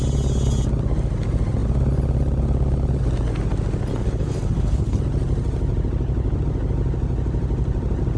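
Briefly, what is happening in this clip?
Yamaha MT-07's parallel-twin engine running at low speed through an aftermarket muffler with an outlet of almost 4 inches, giving a loud, deep rumble.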